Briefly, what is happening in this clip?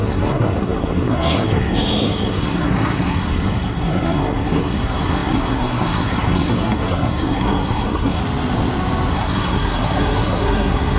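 Steady rumble of a moving vehicle: engine, tyre and wind noise.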